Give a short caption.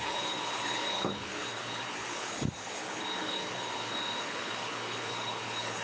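Dyson V8 cordless stick vacuum running on standard suction, a steady high motor whine over the rush of air as its floor head is pushed over carpet.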